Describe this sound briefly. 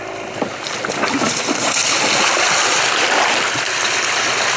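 A boat's outboard motor running as a faint, steady hum that grows louder as the boat comes closer.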